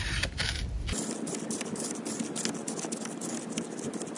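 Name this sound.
black powder packing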